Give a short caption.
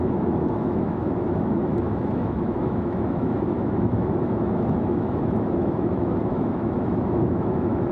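Steady tyre and wind noise of a Nissan Leaf electric car cruising at expressway speed, with no engine sound.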